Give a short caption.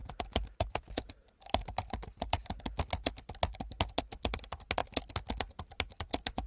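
Hard, fast typing on a laptop keyboard.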